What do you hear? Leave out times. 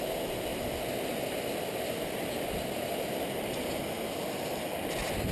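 Steady, muffled rush of a shallow river flowing over stones.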